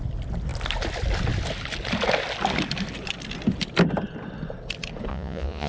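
A hooked rainbow trout thrashing and splashing at the surface beside a kayak as it is brought to the landing net, with wind buffeting the microphone. Short sharp knocks and splashes run through it, the loudest about four seconds in.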